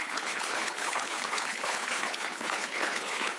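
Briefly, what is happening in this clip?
An audience of schoolchildren applauding: dense, steady clapping that breaks out all at once.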